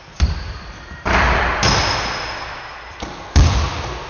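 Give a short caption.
Basketballs hitting the rim and backboard and bouncing on a wooden gym floor, about fifteen impacts, each ringing on in the hall's echo.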